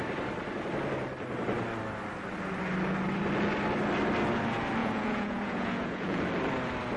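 Aircraft engines droning steadily as a group of planes flies a display, the pitch shifting slowly, a little louder from about two and a half seconds in.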